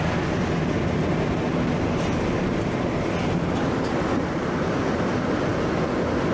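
Montreal Metro MR-73 rubber-tyred subway train running, heard from inside the car as a steady rumble and hiss.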